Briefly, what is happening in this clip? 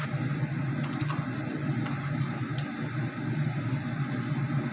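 Leafy greens sizzling loudly in a hot metal wok as they are stir-fried.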